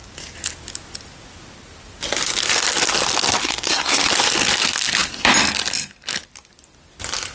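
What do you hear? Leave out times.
Thin plastic bags of slime being squeezed and handled. For the first part there are only scattered soft clicks and small sticky drips as slime is pressed out of a bag.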